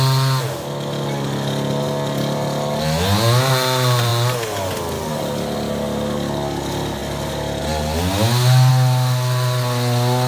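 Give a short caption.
Chainsaw engine running loud and revving up and down over and over.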